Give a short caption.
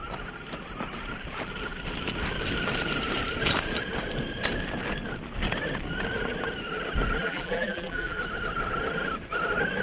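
Electric drive of an Axial SCX6 Jeep Wrangler RC crawler whining, the pitch wavering up and down with the throttle, while its tyres click and crunch over beach pebbles.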